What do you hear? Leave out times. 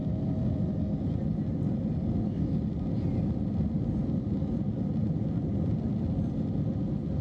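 Steady cabin noise of an Airbus A321-200 in flight, heard from a window seat: an even, low rush of engine and airflow noise with a faint steady hum.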